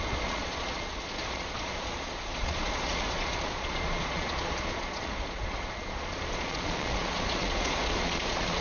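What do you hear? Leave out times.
Steady rain hiss with a low rumble underneath.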